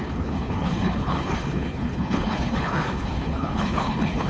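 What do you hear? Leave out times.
Electric train running, a steady rumble with wheel-on-rail clatter, heard from inside a passenger car.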